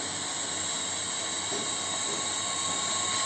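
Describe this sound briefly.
The soundtrack of a video played back through loudspeakers: a high-pitched whirring hiss with steady tones and a few gliding notes.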